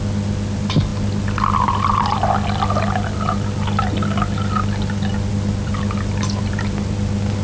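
Liquid trickling from a glass burette into a small glass bottle, its gurgle wavering and sinking in pitch, after a light glass click about half a second in; a few small clinks follow near the end. A steady electrical hum lies underneath.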